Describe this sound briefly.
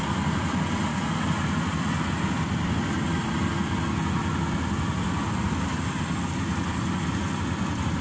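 Maxxi Bimo Evo Xtreme rice combine harvester's diesel engine running steadily as the tracked machine crawls through a muddy paddy field, a constant hum with mechanical noise over it.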